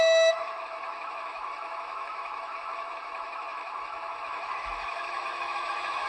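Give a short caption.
Gauge 1 V 160 model diesel locomotive's sound decoder playing its diesel engine sound.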